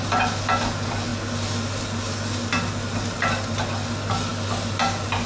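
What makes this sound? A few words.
stir-frying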